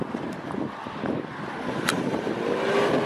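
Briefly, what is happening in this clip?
A car on the road.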